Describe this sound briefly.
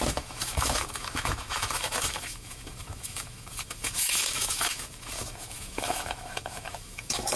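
Paper spiral notebooks handled on a desk: pages and covers rustling and sliding, with scattered taps and knocks as they are picked up and set down.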